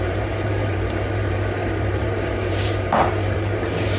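A single sharp knock about three seconds in, a plastic salt container being set down on the kitchen counter, over a steady low hum.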